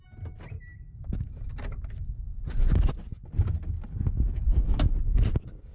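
Car-interior handling sounds in a GMC Denali SUV: a few short chime tones in the first second, then a run of clicks and knocks as the interior door handle and door are worked, with paper-bag rustling near the end.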